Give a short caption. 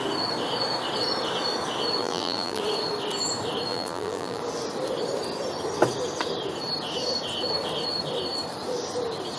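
Outdoor birdsong.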